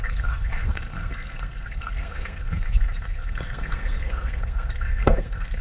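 Used engine oil pouring from the open drain plug hole into a drain bucket: a steady, splashing stream.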